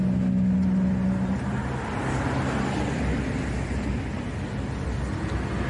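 Street traffic: cars driving past with a steady engine hum, and one car's tyre noise swelling and fading as it passes about two seconds in.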